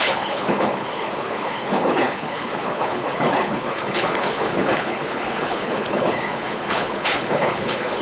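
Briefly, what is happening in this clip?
Diesel railcar running along jointed track, heard inside the cabin: a steady rolling rumble.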